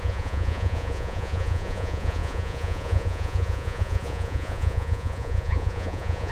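Narrowboat engine running steadily at low cruising revs as a low drone, with water moving along the hull. A few short rising chirps come near the end.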